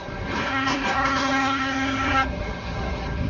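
Air horns of concrete mixer trucks blaring in a chord, one long blast of about two and a half seconds and a shorter one near the end, over the low rumble of the trucks' diesel engines.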